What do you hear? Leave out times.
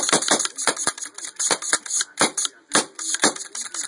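Autococker paintball marker being fired repeatedly on air.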